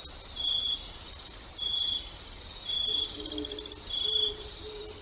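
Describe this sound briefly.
Crickets chirping.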